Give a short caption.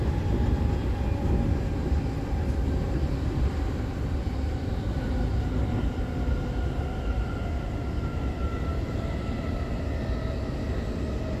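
Interior running noise of a JR East E531-series trailer car (SaHa, no motors) travelling at speed: a steady rumble of wheels on rail, with thin whining tones that drift slowly in pitch.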